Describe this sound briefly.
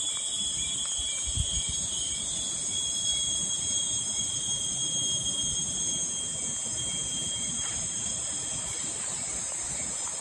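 Forest insect chorus.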